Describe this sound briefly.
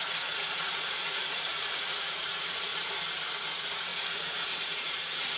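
A180 corn-cracking mill, a 2.2 kW (3 HP) electric motor belt-driving a pair of 180 mm stone grinding plates, running under full load as dried corn kernels feed through the wide-open gate and are cracked into grits. A steady, unbroken grinding noise.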